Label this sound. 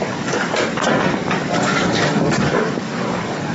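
cat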